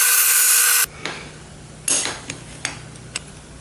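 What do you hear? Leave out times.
A power tool cutting or shaping wood in two loud runs.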